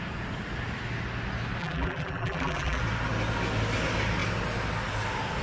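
Wood-Mizer LT40 Super sawmill running as its saw head is driven up the mast, a steady mechanical drone with a low hum that comes in about a second in.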